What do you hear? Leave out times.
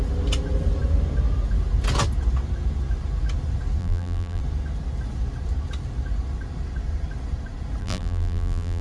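In-cabin sound of a 2018 Toyota Avanza 1.3 G manual driving slowly: a steady low rumble of the 1.3-litre four-cylinder engine and tyres.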